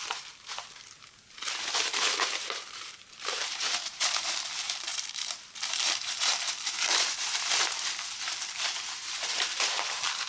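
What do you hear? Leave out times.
Clear plastic shrink wrap crinkling and crackling as hands peel it off a packaged rug pad.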